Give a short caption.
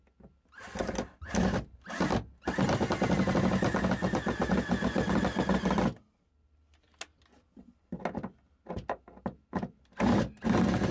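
Black & Decker cordless drill driver driving wood screws through a wooden rail into a board. There are a few short blips of the motor.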